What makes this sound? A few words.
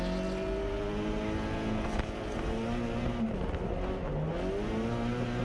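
car engine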